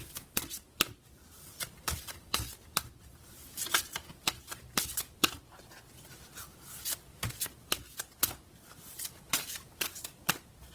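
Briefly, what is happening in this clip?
A deck of oracle cards being shuffled hand to hand: a run of quick, irregular card slaps and flicks, in clusters with short pauses between them.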